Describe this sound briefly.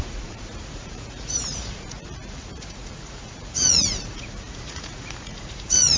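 White-naped jay (gralha-cancã) calling over and over.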